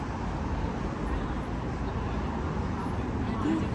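Steady traffic noise of cars passing on a city street, with people's voices starting near the end.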